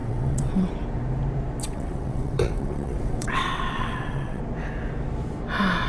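A woman drinking from a stemmed glass, with a few small clicks of sipping and swallowing, followed by two short breathy exhales.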